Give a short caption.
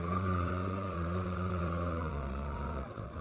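Dump truck tipping a load of rocky soil, with a few sharp knocks of rocks falling over a low engine hum.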